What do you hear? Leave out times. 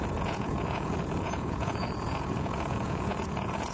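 Steady rush of wind on the microphone and tyre noise from a recumbent bicycle rolling along a paved trail.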